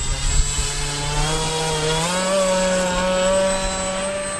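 Twin electric motors and propellers of a Hobbyking C-47 RC model plane running with a steady buzz. The pitch steps up about two seconds in as the throttle is opened on the ground roll.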